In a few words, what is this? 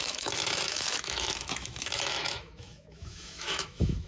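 plastic bag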